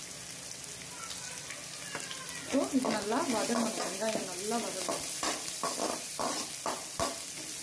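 Shallots, curry leaves and dried red chillies sizzling in hot sesame oil in a metal kadai. From about two and a half seconds in, a perforated steel ladle stirs them, scraping and clinking against the pan.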